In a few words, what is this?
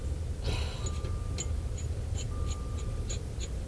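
car warning chime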